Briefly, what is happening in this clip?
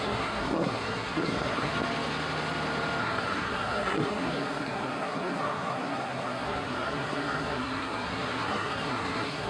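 Reachstacker's diesel engine running under hydraulic load.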